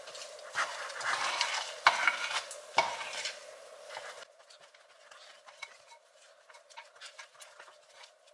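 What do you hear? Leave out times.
Spoon stirring and scraping a thick mix of cooked oats and cocoa powder in a glass bowl, with small clinks against the glass.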